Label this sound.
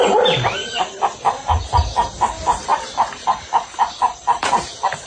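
chicken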